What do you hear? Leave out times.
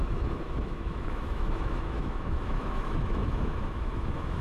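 KTM 390 Adventure's single-cylinder engine running steadily while the motorcycle is ridden, with wind rumbling across the microphone.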